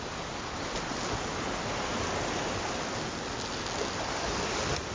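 Ocean surf washing and breaking over a rocky lava shoreline in a steady rush, with wind on the microphone.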